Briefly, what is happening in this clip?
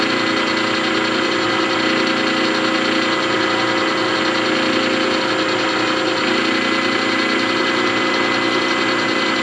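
Vertical milling machine's spindle and motor running steadily with a drill bit feeding into an aluminium part.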